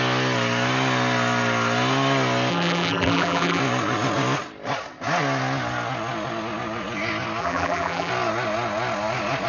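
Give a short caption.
Chainsaw running at high revs and cutting into a tree limb, its pitch sagging and recovering again and again as the chain bites into the wood.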